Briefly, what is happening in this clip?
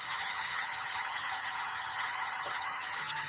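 Cordless drill running in several long stretches, a steady motor whine with a hiss over it as it spins a small metal lighter part against 3000-grit sandpaper; the whine's pitch dips and wavers in the later stretches.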